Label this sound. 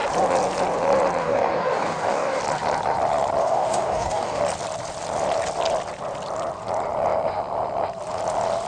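water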